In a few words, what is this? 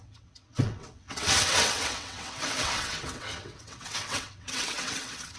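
plastic bag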